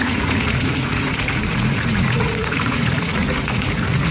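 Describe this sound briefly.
Slabs of pork belly sizzling steadily in hot oil in a frying pan, with a dense spattering crackle.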